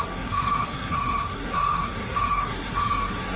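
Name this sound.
reversing beeper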